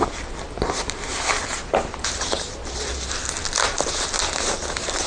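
White protective wrapping torn and crinkled by hand as it is pulled off a small bottle: faint scattered rustles and crackles, loudest a little before three and a half seconds in.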